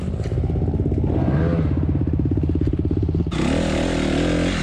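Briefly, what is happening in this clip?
Dirt bike engine running steadily.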